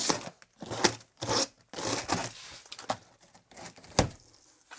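Box cutter slicing through packing tape along the seam of a large cardboard box, in several short scratchy strokes, with one sharp knock about three and a half seconds in.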